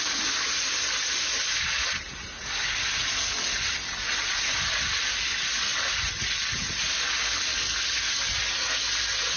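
Garden hose jet spraying water onto a sow's body and the wet concrete floor: a steady hiss and splatter, briefly dropping away about two seconds in.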